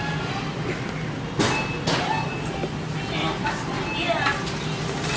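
Wire shopping cart being pushed and rolling, with a steady rumble from its wheels and two sharp knocks about one and a half seconds in.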